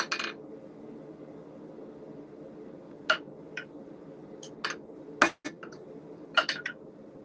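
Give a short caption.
Rounding hammer striking a red-hot steel hot cut chisel on an anvil, each blow a sharp ringing metallic clink. A quick run of about half a dozen blows comes first.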